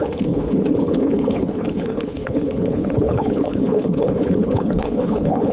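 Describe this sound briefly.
Underwater ambient noise on a coral reef, recorded with the camera submerged: a steady, muffled low wash of water sound with many faint clicks and crackles scattered throughout.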